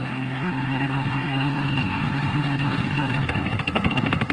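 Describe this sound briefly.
Yamaha RX 135's two-stroke single-cylinder engine running as the motorcycle rides along, its note shifting a few times with the throttle.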